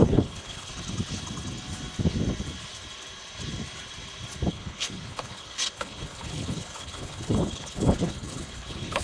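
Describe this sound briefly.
Wind gusting over the microphone in irregular low rumbles, over a faint steady outdoor hiss.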